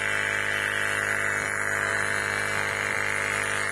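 Portable 12V tire inflator's electric air compressor running with a steady hum, pumping air into a motorcycle tire that reads zero pressure.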